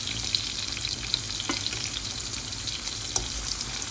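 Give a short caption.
Beef merguez sausages sizzling in hot fat in a frying pan: a steady crackling hiss.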